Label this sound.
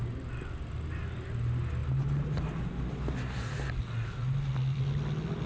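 car engine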